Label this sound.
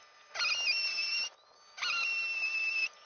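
cordless drill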